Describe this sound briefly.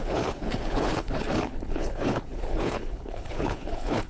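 Close-miked crunching of shaved ice being chewed, mixed with a metal spoon scraping and scooping through a tray of shaved ice, a dense, continuous crackle.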